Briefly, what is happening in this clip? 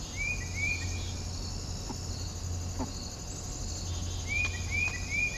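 Steady high-pitched insect chorus, like crickets, in woodland.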